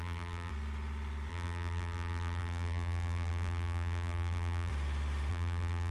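Yanmar inboard marine diesel running steadily while the boat motors, heard up close in the engine compartment: an even, unchanging low hum.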